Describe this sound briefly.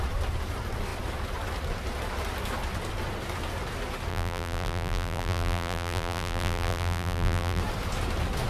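Steady rain falling.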